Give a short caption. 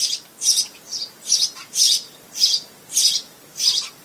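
A sparrow chirping.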